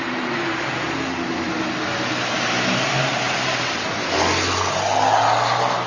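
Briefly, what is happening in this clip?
Cars and pickup trucks driving past one after another, their engines accelerating.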